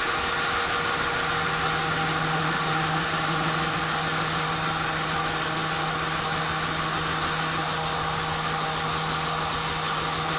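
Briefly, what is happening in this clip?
A Lego Power Functions electric motor running steadily, turning a Technic gear turntable: a continuous whine with gear noise.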